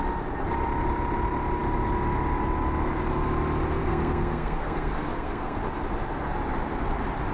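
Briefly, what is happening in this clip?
Go-kart engine heard from on board, its pitch rising and falling as the kart accelerates and eases off around the track.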